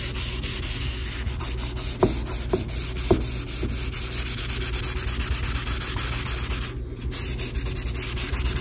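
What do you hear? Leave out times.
A metal mechanical pencil's lead scratching and rubbing on paper in continuous shading strokes, laid down with the side of the lead. The strokes stop briefly a few times, and there are a few light clicks.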